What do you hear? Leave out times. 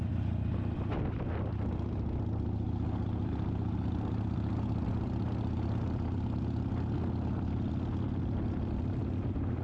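Harley-Davidson V-twin motorcycle with a slip-on muffler cruising steadily at road speed.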